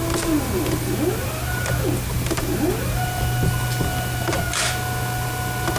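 NEMA17 stepper motor on an A4988 driver whining as it drives the camera slider dolly along its GT2 timing belt. The pitch glides up and down as the motor speeds up and slows, then settles into a steady tone from about three seconds in. Short scratchy swishes come twice in the second half, over a low steady hum.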